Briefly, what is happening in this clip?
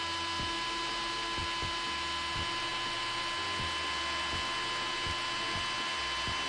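Electric nail drill running at steady high speed, a constant high whine.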